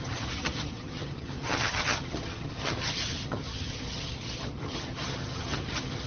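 Cleaning cloth scrubbing back and forth over the wood finish of a dresser side, a repeated rough swishing, while sprayed-on cleaner lifts old nicotine grime. A low steady hum sits underneath.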